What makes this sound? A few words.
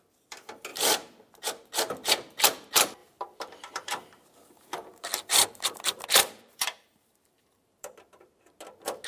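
impact driver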